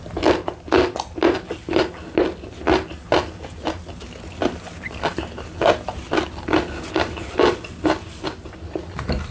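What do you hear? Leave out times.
Close-up mouth sounds of a person chewing crunchy raw vegetables.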